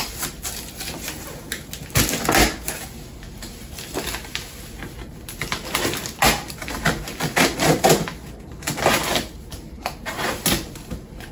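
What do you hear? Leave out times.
Cardboard shipping box being opened and its contents handled: scattered rustling and rubbing of cardboard and packing, broken by a few sharp knocks and thumps.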